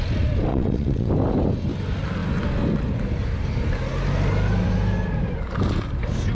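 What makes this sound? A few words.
forklift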